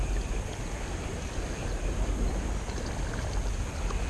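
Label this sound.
wind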